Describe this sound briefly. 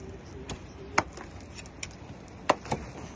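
Hand hammer striking bare rock: about six sharp, separate blows at uneven intervals, two of them in quick pairs.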